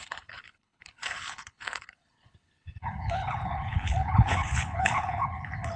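Footsteps crunching on a dirt and leaf-litter trail, a few short steps in the first half. From about halfway on, a steady low rumble with birds chirping.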